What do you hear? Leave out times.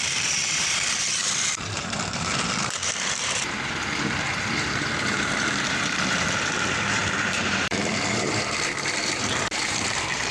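TOMY Trackmaster battery-powered toy trains running on plastic track: a steady motor-and-gear whir mixed with the rattle and clicking of wheels and trucks over the track joints. The sound changes character abruptly a few times.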